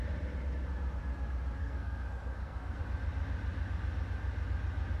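Diesel locomotive engine idling, a steady low rumble.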